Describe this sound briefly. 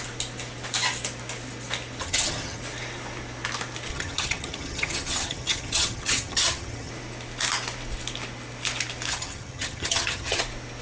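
Paper-foil sticker-pack wrappers crinkling and crackling irregularly as the packs are opened and the stickers handled by gloved hands, over a steady low electrical hum.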